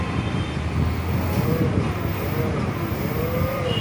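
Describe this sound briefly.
60 V 2 kW brushless electric motor whining as it spins up and winds down again, over and over, its power cut each time the brake switch is pressed.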